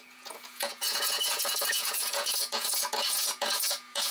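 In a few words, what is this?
hand plane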